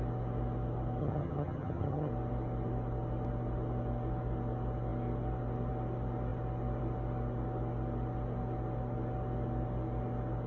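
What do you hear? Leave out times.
Steady low hum with a faint higher-pitched tone above it, unchanging throughout.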